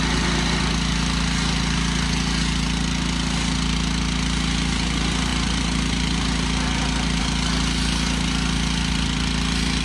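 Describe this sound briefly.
Pressure washer running steadily, its wand spraying water onto a foam-covered car body: a hiss of spray over the machine's steady hum.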